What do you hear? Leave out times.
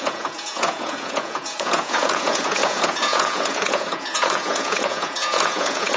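Automatic wire-bending machine running at 60 pieces per minute.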